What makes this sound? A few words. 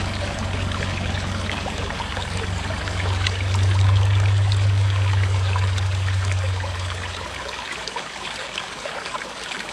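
hose water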